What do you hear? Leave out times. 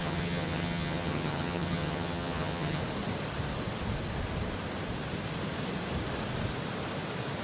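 Sea surf breaking and washing over a rocky shore: a steady rush of foaming water without pause.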